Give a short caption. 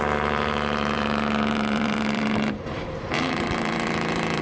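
Straight-piped 12.7 L Detroit Series 60 inline-six diesel with its Jake brake (engine compression brake) on, a loud, steady, even-pitched exhaust bark.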